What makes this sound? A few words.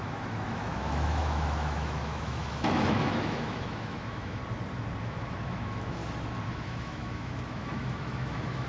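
traffic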